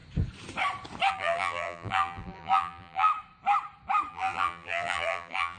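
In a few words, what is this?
dog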